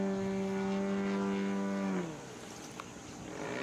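Radio-controlled aerobatic airplane's engine and propeller droning steadily overhead, then sliding down in pitch and quieting about two seconds in as the plane throttles back or pulls away, with a brief rise and fall near the end.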